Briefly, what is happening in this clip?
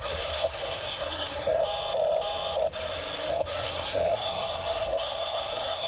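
A toy RC bulldozer's small electric drive motors and gearboxes whine steadily as its tracks push it into a pile of gravelly soil.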